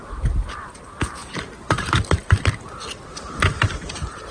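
Pieces of dry split firewood knocking and clicking against each other as they are stacked by hand: a single knock about a second in, a quick run of four or five knocks around two seconds in, and two more near the end.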